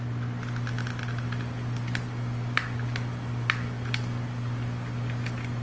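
Small sharp plastic clicks and a brief light rattle as a power window switch's circuit board and plastic housing are handled, over a steady low hum.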